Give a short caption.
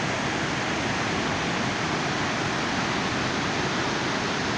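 Muddy floodwater of a swollen river rushing over and through a concrete intake weir: a loud, steady rush of churning water.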